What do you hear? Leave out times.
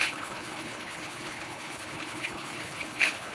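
Hand trigger spray bottle squirting acid onto a steel sculpture.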